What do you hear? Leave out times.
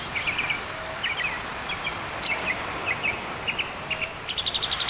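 Surf washing onto a sandy beach, a steady rush that swells now and then.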